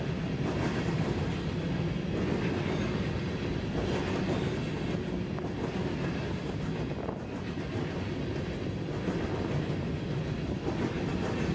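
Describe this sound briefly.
Freight train of covered hopper cars rolling past, a steady rumble and clatter of steel wheels on the rails.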